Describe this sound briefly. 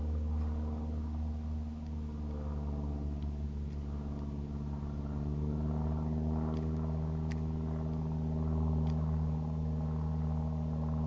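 Motor engine idling.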